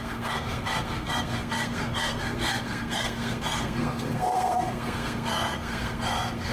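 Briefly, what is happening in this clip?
A man panting hard with quick, rhythmic breaths as he strains through a slow chest press set, over a steady low hum.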